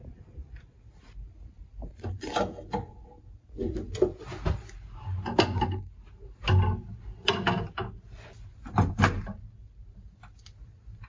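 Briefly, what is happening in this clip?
Irregular rustling, crinkling and light knocks of things being handled, in bursts with short pauses.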